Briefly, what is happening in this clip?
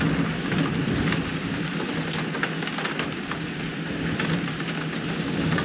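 Thunderstorm: steady heavy rain with low rumbles of thunder that swell a few times, and occasional sharp ticks of drops hitting the window glass.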